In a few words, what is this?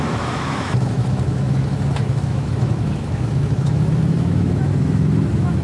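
traffic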